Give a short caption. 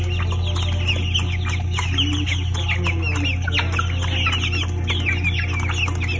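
A flock of young pullets peeping and chirping continuously, many birds at once, with short rapid chirps overlapping over a steady low hum.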